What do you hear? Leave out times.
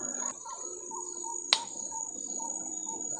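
Steady high-pitched drone of tropical forest insects.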